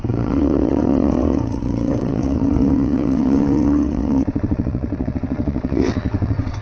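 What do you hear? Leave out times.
Suzuki DR-Z400E's single-cylinder four-stroke engine under way on a dirt track, revving up and down as the rider works the throttle.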